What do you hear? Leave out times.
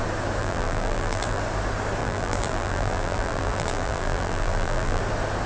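Computer mouse clicking at an irregular pace.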